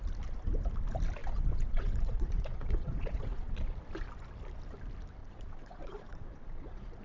Recording of an atmosphere on a windy day from the perspective as close to the river as possible (excluding hydrophones options...). Easter Monday afternoon.
Recorded with Tascam DR100 MK3.
województwo małopolskie, Polska, 4 April 2021, 12:20